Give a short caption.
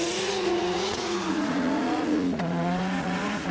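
Drift car engine revved hard, its pitch climbing and dropping again and again.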